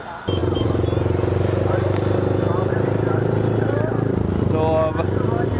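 Motorcycle engine running steadily under the riding camera, setting in abruptly about half a second in, with an even, unchanging pitch. A voice speaks briefly near the end.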